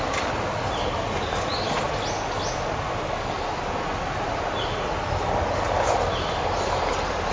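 Outdoor ambience: a steady background hiss with a few short, high bird chirps about two seconds in and again after five seconds, and a few faint clicks like footsteps.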